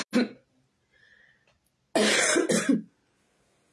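A woman coughing close to the microphone: two quick coughs at the start, then a longer run of several coughs about two seconds in.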